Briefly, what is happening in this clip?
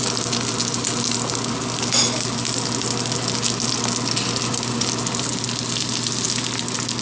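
A5 Japanese wagyu striploin searing in a cast iron skillet, its fat sizzling and crackling steadily over a low steady hum.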